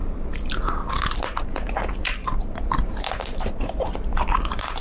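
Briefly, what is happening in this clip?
Close-miked eating of crab: shell and legs cracking and crunching as they are pulled apart and bitten, with chewing and sucking at the meat. Sharp cracks and clicks come irregularly throughout, with a few longer wet smears.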